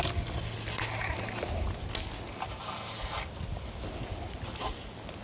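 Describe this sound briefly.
A bait being cast with a baitcasting rod: a swish of the rod and a few sharp clicks and knocks, spread out with quiet gaps between them.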